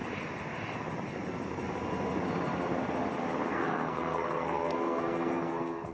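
Sikorsky EH-60A Black Hawk helicopter in flight close by, its rotors and twin turboshaft engines making a loud, steady rumble with a fast even pulse of the blades. From about halfway, a set of engine tones comes through and sinks slightly in pitch as it flies past, then the sound changes abruptly near the end.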